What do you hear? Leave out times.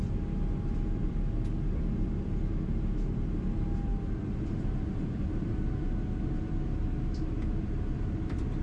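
Cabin noise of a Boeing 777-300ER climbing out after takeoff, heard from a window seat: the steady rush and rumble of its GE90 engines and the airflow.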